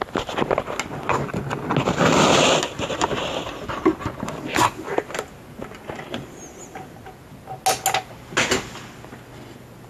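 Handling noises: scattered light clicks and taps with a brief rustle about two seconds in, then a couple of sharper clicks near the end. A faint low hum sets in after them.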